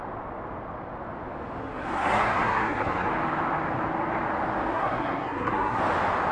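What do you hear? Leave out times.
Road traffic.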